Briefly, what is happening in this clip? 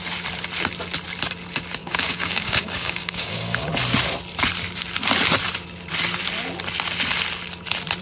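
Plastic bubble wrap crinkling and rustling as hands handle it and peel its tape open, with many sharp clicks and crackles throughout, a few of them much louder.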